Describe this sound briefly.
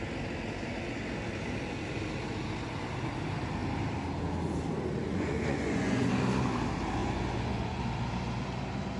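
Expressway traffic with heavy road vehicles passing: a steady engine rumble whose engine notes swell and fall as vehicles go by.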